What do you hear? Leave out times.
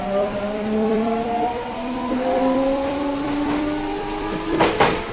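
Mitsubishi GTO VVVF inverter and traction motors of an Odakyu 1000 series train whining as it accelerates, several tones rising together in pitch.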